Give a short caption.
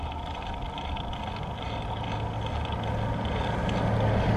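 Wind over the microphone and steady rolling noise of a Space Scooter step scooter in motion.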